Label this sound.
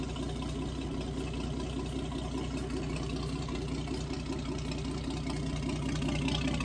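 marine engine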